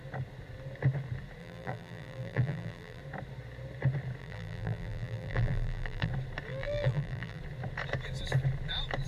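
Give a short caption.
Car cabin sound on a snowy road.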